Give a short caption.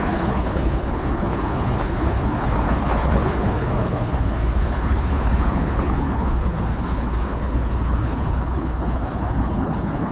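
Road traffic running past, a steady mix of cars and heavier vehicles.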